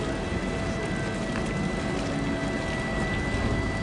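Steady noise of quarry machinery running, with a faint high whine held over it.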